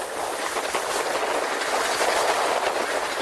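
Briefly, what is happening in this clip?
Steam tank locomotive Lambton No. 29 (a 1904 0-6-2T) heard from on board while running along the line.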